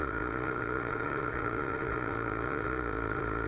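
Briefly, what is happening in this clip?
Motorcycle engine idling steadily.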